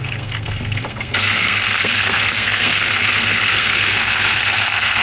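Pork chop deep-frying in hot oil in a wok: bubbling oil that, about a second in, jumps suddenly to a loud, steady sizzle.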